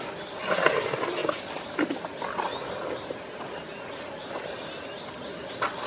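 Asian elephant eating cut banana stems: irregular crunching and crackling as it chews, with a fresh bout near the end as its trunk gathers more stems and leaves from the pile.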